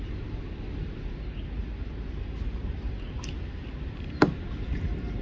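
Low rumbling noise throughout, with one sharp knock about four and a half seconds in.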